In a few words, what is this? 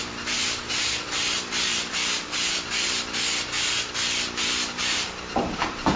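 spray can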